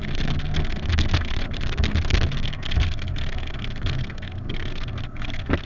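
Wind buffeting the microphone of a camera riding along on a bicycle: a loud, uneven low rumble with frequent short knocks and rattles from the bumpy ride.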